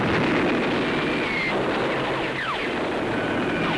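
Continuous low rumble of battle noise, with two falling whistles about two and a half seconds in.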